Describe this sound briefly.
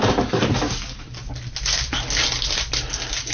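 Foil wrapper of a trading card pack torn open and crinkled by hand, in a string of short rips and rustles.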